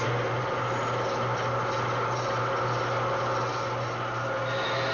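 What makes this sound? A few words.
bandsaw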